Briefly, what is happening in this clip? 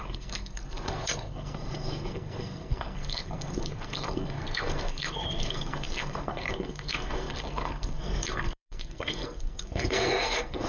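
Close-miked wet eating sounds: fingers mixing rice into oily mutton lung curry on a steel plate, and chewing, as a dense run of small irregular clicks and squelches. Three brief dropouts cut it.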